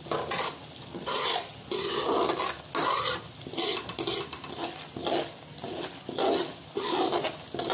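Perforated metal spoon scraping and stirring semolina roasting in ghee in a metal kadhai, in repeated strokes about once or twice a second, with a faint sizzle of the ghee. The semolina is being stirred constantly so it doesn't stick to the bottom while it roasts to light brown.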